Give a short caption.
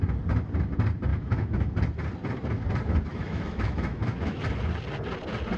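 Roller coaster car running along a steel track, its wheels rumbling and rattling with a rapid, continuous clatter.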